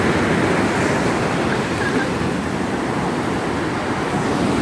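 Sea surf breaking and washing up over the sand at the water's edge: a steady rush of waves.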